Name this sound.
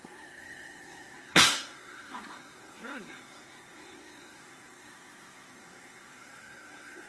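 tomato launcher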